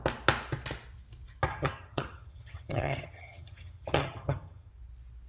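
A deck of tarot cards being handled and shuffled by hand: a string of short, irregular clicks and taps, the sharpest one near the end.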